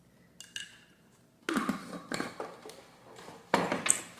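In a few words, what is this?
spoon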